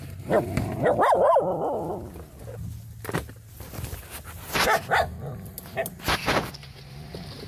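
A dog gives a short, high-pitched bark about a second in. Twigs and debris rustle and snap a few times later on.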